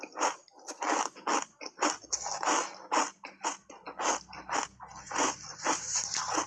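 Refrozen ice coated in matcha powder being chewed, a run of sharp crunches about three a second.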